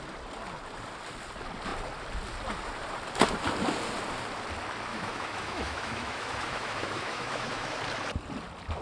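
River water rushing steadily, with one loud splash about three and a half seconds in as a person jumps into the river. The rushing cuts off suddenly near the end.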